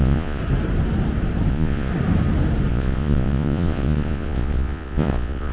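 Steady low rumble of city street traffic, with a single brief knock about five seconds in.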